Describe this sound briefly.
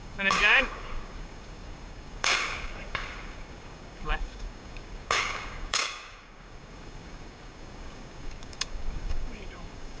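Shotguns firing at driven duck: about a dozen shots at irregular intervals, some close and loud, others fainter and further off, each with a short echo.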